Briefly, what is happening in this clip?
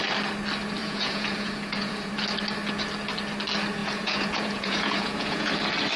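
Inline skate wheels rolling on asphalt, a faint rolling noise with irregular small clicks and clatters. A faint steady hum runs underneath.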